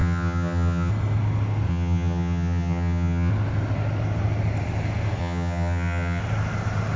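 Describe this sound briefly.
Combine harvester at work, unloading grain on the move into a tractor-drawn trailer alongside, heard as a steady low engine drone with the tractor running with it.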